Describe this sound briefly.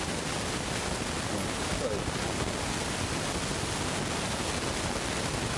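Loud steady hiss, like static, filling the whole recording from low to high pitches.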